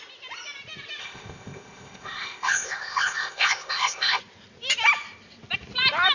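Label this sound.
dog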